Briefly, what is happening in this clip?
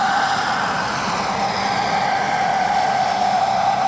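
JetCat PHT3 model helicopter turbine running with a steady high whine, together with the swish of the main rotor.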